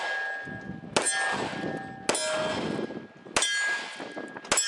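Taurus 85 Ultra Lite .38 Special revolver fired four times in steady succession, about a second apart. Each shot is followed by the ringing clang of struck steel targets, and the ring fades over a second or so.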